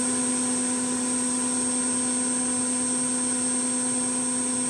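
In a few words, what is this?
CNC lathe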